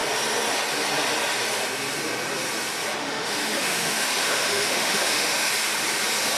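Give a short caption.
Oxy-fuel gas cutting torch hissing steadily as it burns through the riveted seam of a steam locomotive's iron smokebox.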